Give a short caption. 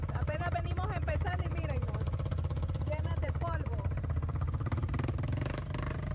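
ATV engine running while the quad is ridden.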